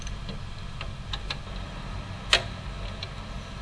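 Light, scattered clicks of plastic and metal parts being handled in a car's engine bay, with one sharper click about two and a half seconds in and another at the very end. The engine is not running.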